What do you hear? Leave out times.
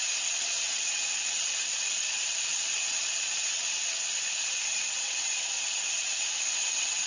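Large band sawmill running, its blade sawing lengthwise through a hardwood slab as it is pushed through by hand: a steady, loud, high hiss over the machine's hum.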